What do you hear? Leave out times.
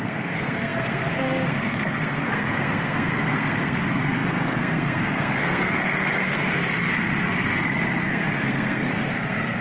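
A moped running along a road.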